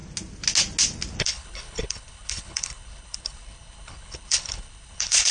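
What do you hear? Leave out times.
Wood fire crackling: irregular sharp pops and snaps from the burning firewood, sometimes several in quick succession, over a faint low background.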